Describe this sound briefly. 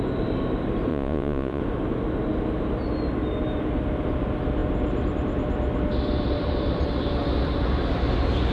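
Trains passing on a main line.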